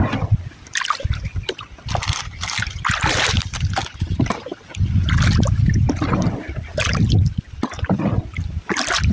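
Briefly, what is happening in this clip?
Wooden canoe being paddled.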